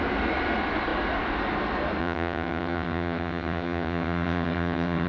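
Boeing C-17A Globemaster III's four Pratt & Whitney F117 turbofan engines running as the airlifter rolls along the runway: a steady jet rush over a low rumble, swelling slightly near the end.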